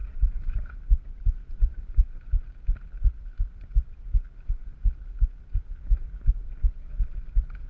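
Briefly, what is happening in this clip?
Mountain bike ridden fast down a dirt trail.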